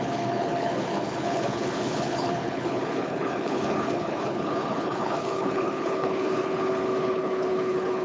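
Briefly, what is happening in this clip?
New Flyer D40LF diesel city bus heard from inside the cabin while travelling at speed: steady engine, drivetrain and road noise, with a few whining tones that drift slowly up and down in pitch.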